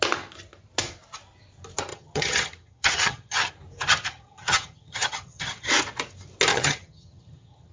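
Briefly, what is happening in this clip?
Plastic back cover of an Asus Z008D (Zenfone 2) being pried off by hand.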